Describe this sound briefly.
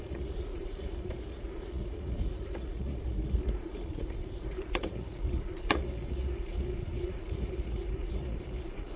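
Bicycle riding on a paved road, heard through a bike-mounted camera: low rumble from wind and road vibration, with a faint steady hum that slowly shifts in pitch.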